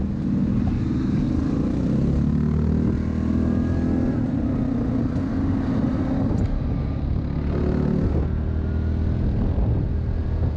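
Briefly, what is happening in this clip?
ATV engines running hard off-road, the pitch rising and falling with the throttle.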